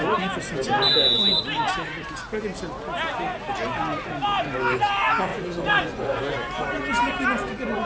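Several people talking at once, with overlapping voices of players and onlookers, plus a brief high steady tone about a second in.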